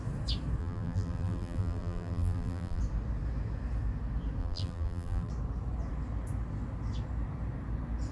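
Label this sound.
sparrow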